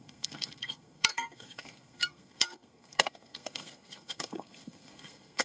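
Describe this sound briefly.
Metal digging tool knocking, scraping and clinking against rock and loose stones.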